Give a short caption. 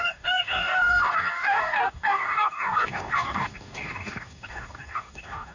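A flock of free-ranging turkeys and chickens calling.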